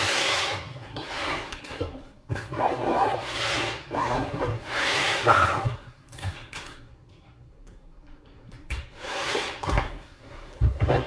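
Rustling and shuffling of someone handling things, then three sharp knocks in the last few seconds.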